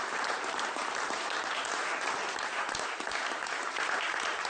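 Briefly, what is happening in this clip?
Audience applauding: many people clapping together, a dense steady patter with single sharper claps standing out.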